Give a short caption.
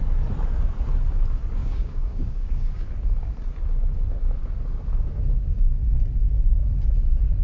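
Car driving, heard from inside the cabin.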